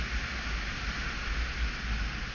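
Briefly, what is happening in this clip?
Wind rushing over the microphone in fast flight under a speed-riding wing: a steady airflow hiss with low buffeting rumble.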